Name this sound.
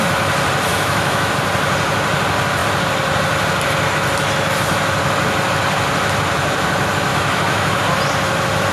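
ambience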